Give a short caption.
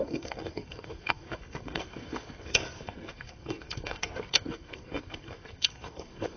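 Close-miked chewing of a mouthful of stir-fry: many irregular crunches and mouth clicks.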